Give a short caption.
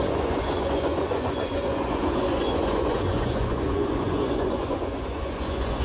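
Diesel freight locomotive sounding its horn long, short, long while passing close by, its engine loud underneath.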